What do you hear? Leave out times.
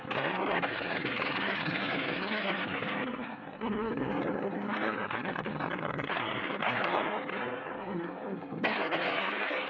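Battle sounds: a dense din of gunfire and explosions that cuts abruptly from one stretch to another several times.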